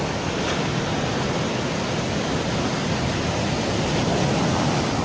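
Sea surf breaking and washing up over a rocky, pebbly shore: a steady rush of water that swells a little about four and a half seconds in.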